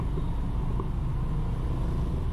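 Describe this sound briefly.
Steady low rumble of a running motor vehicle.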